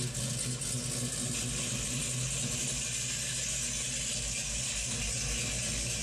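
LS3 6.2-litre V8 in a 1968 Chevrolet Camaro running steadily at low revs while the car reverses slowly under its own power.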